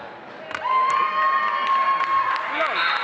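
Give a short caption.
Bare feet thudding on the tatami mats during a karate kata, over a murmur of voices in a reverberant sports hall.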